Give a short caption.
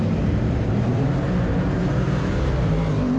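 Classic American drag cars launching down the strip at full throttle.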